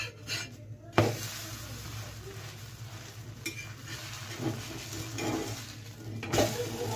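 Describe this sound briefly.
Cheese sandwich sizzling in oil on a tawa (flat griddle), with a metal spatula scraping and knocking against the pan as the sandwich is pressed and turned.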